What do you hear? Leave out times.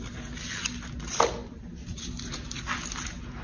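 Paper, cardboard and plastic packaging of a glass screen protector being handled.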